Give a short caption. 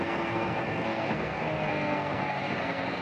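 Triumph Speed Triple's 1050 cc three-cylinder engine running hard at road speed, rising in pitch as it accelerates and falling back between pulls, over a constant rush of wind.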